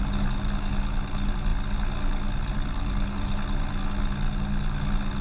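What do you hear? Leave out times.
Cessna 182's six-cylinder piston engine and propeller running steadily, heard close up from under the wing.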